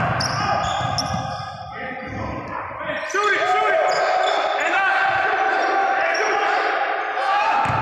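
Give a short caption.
Basketball dribbled on a hardwood gym floor during a pickup game, with sneakers squeaking as players cut. Players' voices echo in the large hall.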